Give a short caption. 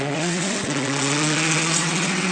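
Rally car engine running hard on a gravel stage.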